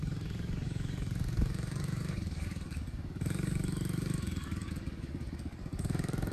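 Small dirt bike engine running as the bike is ridden along a street, its firing pulses steady, the note easing off and picking up again twice with the throttle. A single sharp knock a little under one and a half seconds in.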